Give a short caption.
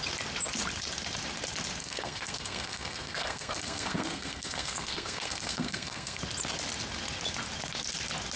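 Water drops falling onto wet stone and shallow puddles: a dense, irregular patter of small drips that keeps going throughout.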